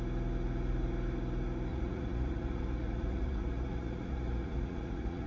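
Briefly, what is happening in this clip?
Cirrus SR22T's turbocharged six-cylinder engine and four-blade propeller running steadily at reduced power on final approach: an even drone with a stack of steady tones.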